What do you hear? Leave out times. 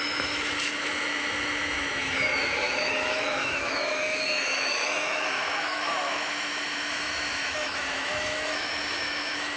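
Electric drive motors and gearboxes of radio-controlled scale construction models whining steadily, several tones at once, their pitch dipping and rising a few times as the machines work.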